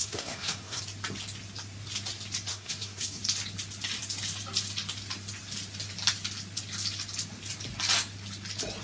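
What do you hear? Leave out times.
Small plastic wrappers of individually wrapped marshmallows crinkling as they are picked open by hand: an irregular run of soft crackles and clicks, over a steady low hum.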